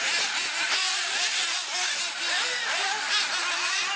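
Several 1/8-scale nitro RC buggy engines running together, their high-pitched whines rising and falling over and over as the buggies accelerate and back off.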